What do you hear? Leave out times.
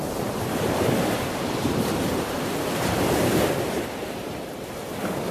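Sea surf.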